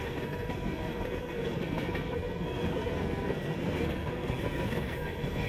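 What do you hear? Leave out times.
Empty Union Pacific coal cars rolling past at speed: a steady, loud rumble of steel wheels on the rails, with a steady high ringing tone running through it.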